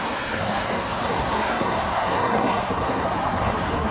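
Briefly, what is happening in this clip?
Steady rush of wind over the microphone mixed with the drone of road traffic on the lanes alongside.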